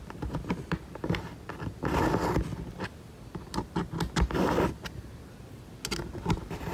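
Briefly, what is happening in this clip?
Hands handling and working on a first-generation Apple Magic Keyboard: many scattered sharp clicks of plastic and keys, with several short stretches of scratching and scraping.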